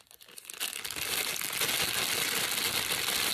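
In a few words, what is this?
plastic bag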